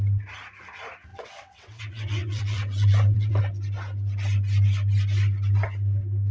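Brush scrubbing a soapy, wet suit jacket in quick repeated strokes, with a short pause about half a second in. A steady low hum runs underneath.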